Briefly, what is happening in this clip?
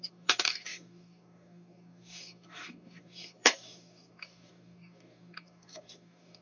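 Handling the perforated build plate of an UP! Plus 2 3D printer: scattered clicks, taps and scrapes as it is unclipped and slid off the platform, over a steady low hum.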